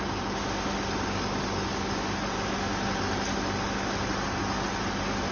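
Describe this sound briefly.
Heavy diesel engine running steadily with a constant low hum.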